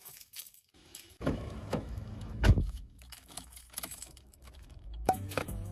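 Car keys jangling and clicking as they are picked up and worked into the ignition, with one heavy thump about two and a half seconds in.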